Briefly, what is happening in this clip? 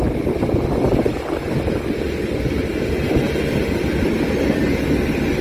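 Steady loud rumble of a running aircraft engine, with wind buffeting the microphone.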